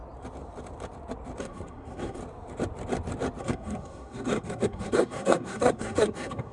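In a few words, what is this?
handsaw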